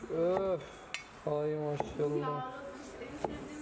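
Heavy butcher's cleaver (satır) slicing pastırma by hand, its blade knocking sharply on a wooden cutting board three times. Drawn-out admiring vocal exclamations fall between the knocks.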